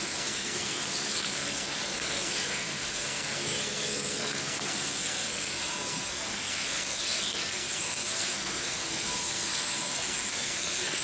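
Steady outdoor background hiss with a faint, steady high-pitched tone over it and no distinct event.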